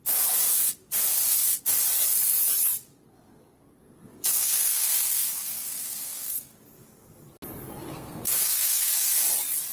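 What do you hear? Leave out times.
Compressed-air hiss of a gravity-feed paint spray gun spraying paint: several short trigger pulls with gaps between them.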